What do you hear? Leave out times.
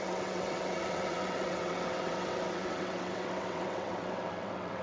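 Ventrac compact tractor engine running steadily while its HB580 power broom's rotating brush sweeps.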